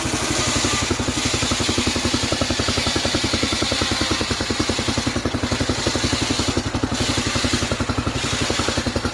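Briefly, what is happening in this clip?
Engine-driven homemade circular sawmill ripping a rain tree (trembesi) log lengthwise. The engine runs steadily throughout.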